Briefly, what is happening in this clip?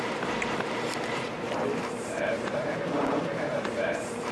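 Indistinct voices over a steady background din, with scattered sharp clicks.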